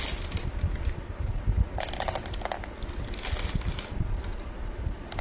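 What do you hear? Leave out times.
Almonds, cashews and pumpkin seeds dropped into a glass jar of rolled oats, clattering against the glass in a dozen or so short bursts. A steady low fan hum runs underneath.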